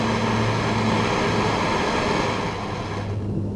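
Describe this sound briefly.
Bernzomatic TS3000 trigger-start torch firing.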